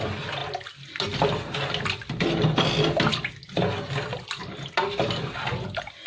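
Wooden spoon stirring rice and whole spices in cold water in a metal pot: the water sloshes in repeated strokes, with short pauses between them.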